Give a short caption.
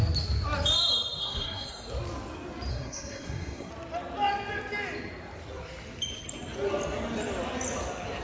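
Indoor basketball game: a basketball bouncing on a hardwood gym floor, with players' voices calling out, all echoing in the large hall.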